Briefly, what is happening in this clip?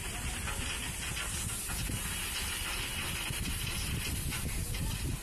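Ballast train of hopper wagons rolling slowly while discharging ballast onto the track: a steady rushing hiss over a low rumble.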